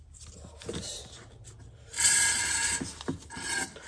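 Rubbing and scraping handling noises from a small plastic syringe and oil container being worked by hand. About two seconds in comes a louder scratchy rasp lasting under a second, followed by a few short clicks.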